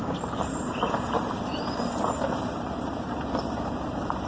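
Low steady rumble of a vehicle rolling slowly, heard from inside the cab, with a few faint ticks and a couple of faint high chirps.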